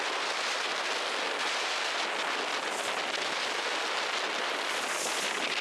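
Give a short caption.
Gale-force wind buffeting the microphone over the steady rush of storm waves breaking against shore rocks.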